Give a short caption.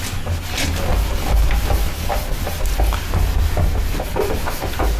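A whiteboard eraser rubbing across the board in irregular strokes, wiping off marker writing.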